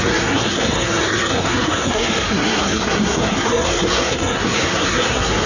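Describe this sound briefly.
Steady rush of running water in a koi pond, with a faint steady hum beneath it.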